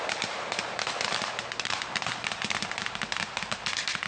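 Rapid, irregular small-arms fire of blank rounds: many sharp cracks overlapping several per second, some nearer and louder than others.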